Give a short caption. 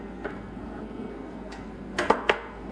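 Top cover panel of an AK Pro vacuum laminating machine being pushed back into place and screwed down. A dozen scattered sharp clinks and knocks from the panel and screwdriver sound over a steady low hum.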